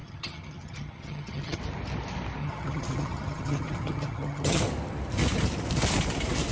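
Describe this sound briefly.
Metal shopping trolley being pushed along, its wheels rumbling over the ground and its wire basket rattling, heard from a phone lying in the trolley.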